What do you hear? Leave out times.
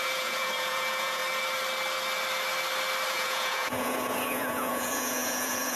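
CNC lathe cutting aluminium: a steady machining whine from the spindle and the tool facing the disc.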